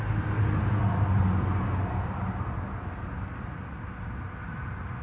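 A car passing on the road, its engine and tyre noise swelling to its loudest about a second in and then fading, over a steady low hum.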